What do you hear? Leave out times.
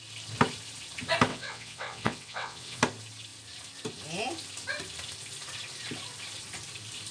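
Kitchen knife chopping slices of patola (sponge gourd) against a cutting board.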